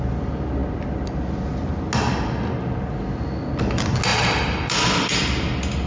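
Metal knocks and clanks of a button maker's oval mould being set into the press: one knock nearly two seconds in, a few light clicks, then three sharper clanks in quick succession about four to five seconds in.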